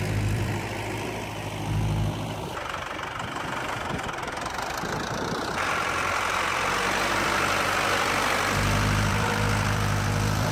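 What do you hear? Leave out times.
Zetor 8045 tractor's four-cylinder diesel engine running, heard across several spliced shots.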